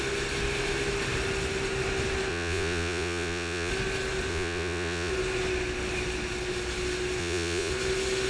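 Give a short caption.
Boat engine running steadily under way with a constant drone, over the rush of water along the hull.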